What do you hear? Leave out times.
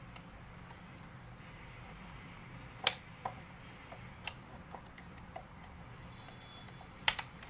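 Sharp plastic clicks and snaps as the clips of a Micromax Q352 phone's plastic housing are pried open with a tool, about half a dozen separate clicks, one of them a quick double.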